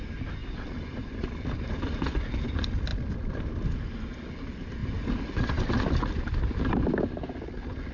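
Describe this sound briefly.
Mountain bike riding down a dirt trail, heard from a camera mounted on the bike or rider.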